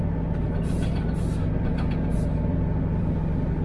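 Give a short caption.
A MAN TGX truck's diesel engine and road noise heard from inside the cab.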